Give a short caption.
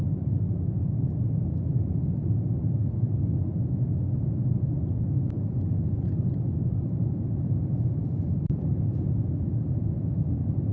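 Steady low roar of an airliner's cabin noise in flight, the engines and airflow heard from a passenger seat. A few faint clicks sound over it.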